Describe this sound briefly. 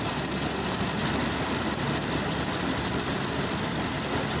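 Bharat round baler running off a tractor's PTO shaft, its roller chains and sprockets clattering over the tractor's engine in a steady mechanical din.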